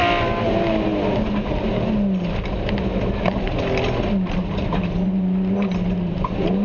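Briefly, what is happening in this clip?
Off-road race car's engine heard from inside the cockpit, running hard at high revs over a steady rumble of the dirt track.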